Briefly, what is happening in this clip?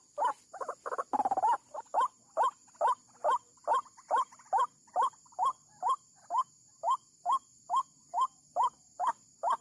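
White-breasted waterhen calling.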